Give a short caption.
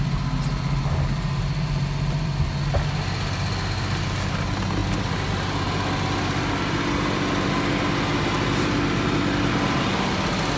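Jaguar XJS 5.3-litre V12 engine started after standing unused for a long time, running on fresh fuel.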